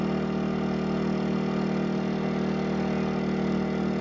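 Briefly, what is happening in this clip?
A small engine running steadily at constant speed, an even drone that never changes pitch.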